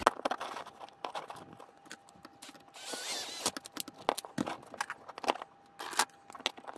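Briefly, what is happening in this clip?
Hands fitting the 3D-printed plastic parts and steel plates of a model excavator bucket together: a run of light clicks, taps and rattles, with a few short scraping rustles.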